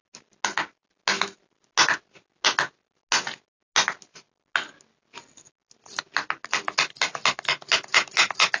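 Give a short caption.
Metal spoon clicking against a bowl while stirring flour into oil.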